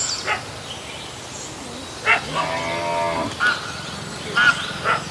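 A cow mooing once, a call of about a second near the middle, with short bird chirps around it.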